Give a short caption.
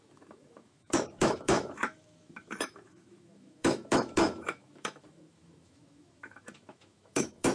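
Hammer tapping on a metal tube used as a driver, seating a part on a shaft in a Minarelli AM6 engine's open crankcase. The sharp metallic taps come in quick bursts of four or five, with short pauses between bursts.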